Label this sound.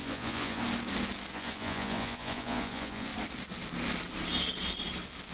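welding arc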